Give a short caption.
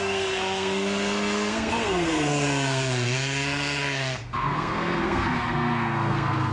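A car drifting: the engine revs rise and fall over and over as the driver works the throttle, with tyres squealing as they break loose.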